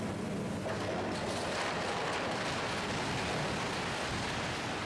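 Steel crane bay and its 100-ton overhead bridge crane collapsing: a long, steady, loud crashing rumble of buckling steel and falling debris, with no single standout bang.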